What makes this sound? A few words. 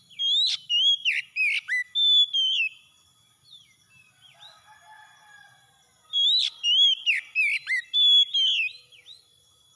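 magpie-robin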